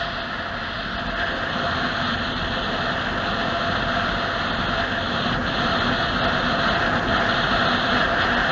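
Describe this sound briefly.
Steady engine and road noise inside a moving vehicle's cabin, with a constant hum under a hiss, picked up by a dashcam.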